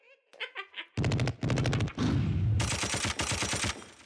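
Rapid automatic gunfire in two long bursts, beginning about a second in, each a fast run of sharp cracks, with a short break about two seconds in. A few brief, high voice-like sounds come just before the shooting.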